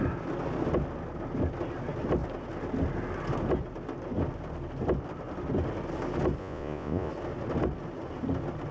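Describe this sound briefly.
Rain falling on a car's roof and windshield, heard from inside the cabin as a steady wash of many small drop ticks.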